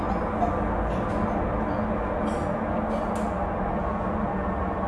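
A steady low rumbling drone with a few faint soft clicks around the middle.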